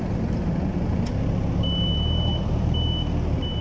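Toyota electric reach truck's warning beeper sounding as the truck moves off: one longer high-pitched beep about two seconds in, then short beeps repeating at a steady pace, over a low steady hum.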